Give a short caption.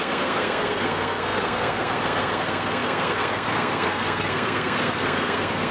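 Small trailer-mounted hydraulic drilling rig running steadily under test, its engine and hydraulic drive making a continuous mechanical noise while the mast and rotator controls are worked.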